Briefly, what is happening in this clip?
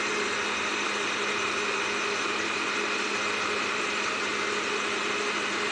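Black+Decker countertop blender motor running at one steady speed, blending a creamy basil and parmesan sauce.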